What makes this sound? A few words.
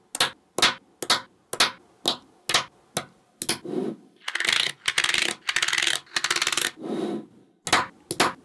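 magnet balls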